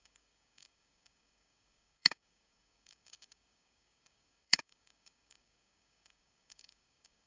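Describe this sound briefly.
Computer mouse clicking.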